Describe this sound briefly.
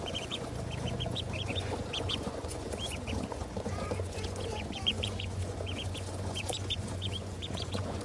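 A crowd of domestic ducklings peeping, many short high calls overlapping in quick runs.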